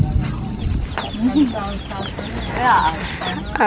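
Domestic chickens clucking in short, scattered calls, with low voices in the background.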